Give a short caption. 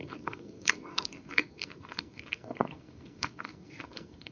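Biting into and chewing a chocolate croquant choux puff: its crisp, crumbly topping makes a crispy crunching of many irregular small snaps, with louder bursts of crunching now and then.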